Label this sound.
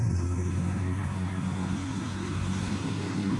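motor grader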